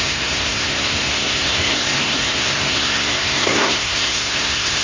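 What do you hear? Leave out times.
Pork and vegetables sizzling steadily in a frying pan as they are stir-fried, with a few short knocks of chopsticks against the pan.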